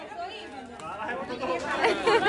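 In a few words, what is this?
crowd chatter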